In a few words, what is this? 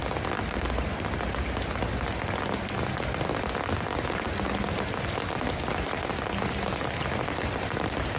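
rain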